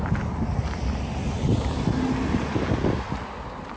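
SUVs driving past on a paved road and moving away, a low engine and tyre rumble that fades toward the end, with wind buffeting the microphone.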